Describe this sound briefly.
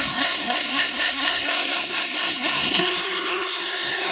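Nitro RC car's small two-stroke glow-fuel engine, screaming at high revs.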